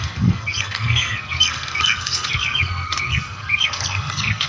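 Small birds chirping, many short quick calls one after another, over an uneven low rumble.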